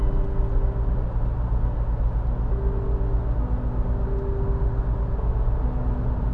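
Car driving at highway speed, about 120 km/h: a steady low rumble of road and wind noise.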